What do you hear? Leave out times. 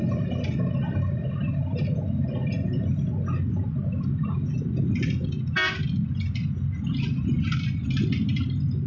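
Vehicle driving at speed.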